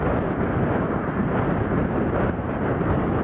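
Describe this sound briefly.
Valtra 8050 tractor's diesel engine working steadily under load while ploughing, a continuous even drone with no breaks.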